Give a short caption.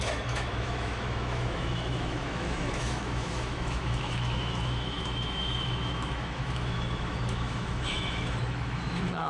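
Chai poured from a steel saucepan through a metal tea strainer into a mug.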